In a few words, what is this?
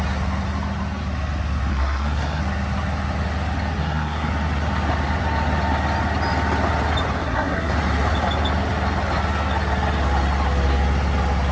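diesel engine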